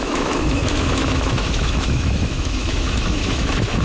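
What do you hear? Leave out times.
Rockrider AM 100S mountain bike riding down a rough trail.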